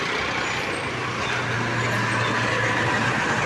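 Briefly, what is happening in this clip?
A large tanker truck's diesel engine and tyres passing close by.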